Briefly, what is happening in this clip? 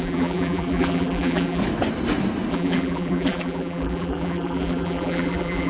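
Passenger trains moving through a station: a steady rumble of wheels on rails.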